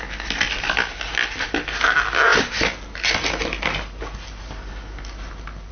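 A cardboard box is handled and opened and a plastic LCD writing tablet is slid out of it: rustling and scraping with scattered clicks, busiest in the first three seconds and quieter after.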